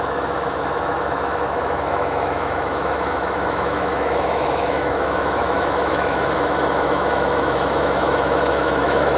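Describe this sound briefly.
Diesel engine of a Caterpillar D6T LX crawler dozer running steadily and growing gradually louder.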